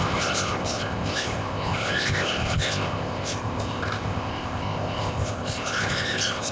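Electric motor and gear drive of an RC scale crawler whining, a steady noise with a few rising-and-falling swells in pitch as the throttle changes.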